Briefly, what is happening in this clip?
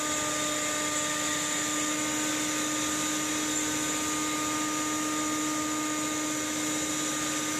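A fishing trawler's deck machinery runs steadily as the net drum hauls the trawl net aboard: a loud, constant mechanical hum with a strong low tone.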